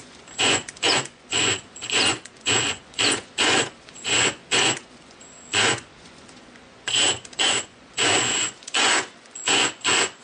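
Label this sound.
power drill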